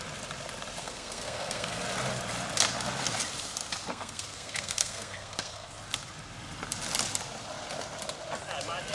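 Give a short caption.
Suzuki Sierra four-wheel-drive's engine running at low revs while it crawls down a steep bush track.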